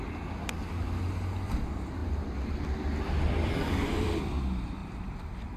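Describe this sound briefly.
Highway traffic passing close by: a steady low rumble.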